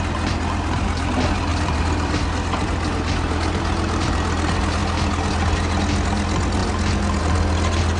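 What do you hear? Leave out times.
Diesel engine of a Sakai single-drum road roller running steadily at a low, even hum.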